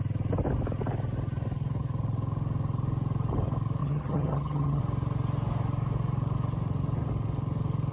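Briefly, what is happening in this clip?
Royal Enfield Bullet 350 single-cylinder motorcycle running steadily under way, heard from the pillion.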